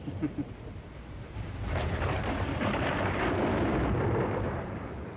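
Low rolling rumble like thunder, swelling to its loudest about three and a half seconds in and then easing off.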